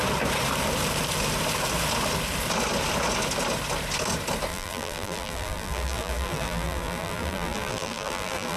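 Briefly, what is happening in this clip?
Komatsu D65P crawler bulldozer's diesel engine running under load while it spreads rock.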